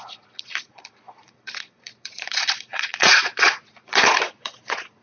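Hockey card pack wrapper being torn open and crumpled by hand: a string of short rustles, the loudest about three and four seconds in.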